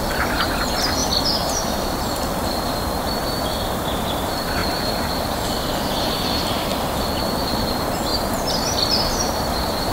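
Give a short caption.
Several birds singing over a steady background hiss.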